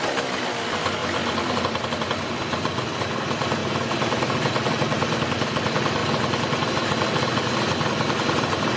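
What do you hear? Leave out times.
Honda Super Dio scooter's small two-stroke engine revved up and down repeatedly with the throttle, driving the lifted rear wheel, the last rev held longest.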